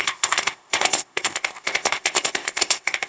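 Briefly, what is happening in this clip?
Typing on a computer keyboard: runs of rapid keystroke clicks broken by short pauses.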